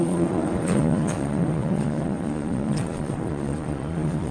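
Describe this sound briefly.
Steady low mechanical rumble.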